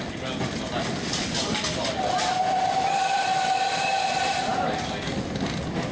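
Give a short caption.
Steam-hauled carriage running along the track with a steady rumble and clicks over the rail joints, heard from inside the carriage.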